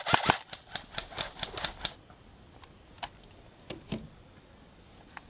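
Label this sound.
airsoft gun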